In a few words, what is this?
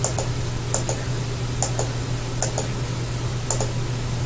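computer clicking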